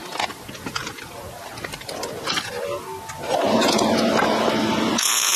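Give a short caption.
Electric arc welding on the steel burner tube and top plate of a homemade propane forge.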